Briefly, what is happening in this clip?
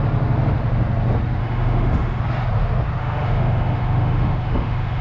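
A semi-truck's diesel engine and road noise heard from inside the cab while driving: a steady low drone whose pitch shifts only slightly.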